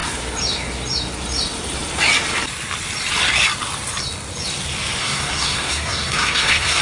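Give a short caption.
A metal ladle stirring and scraping a sizzling onion-and-spice masala in a metal pot.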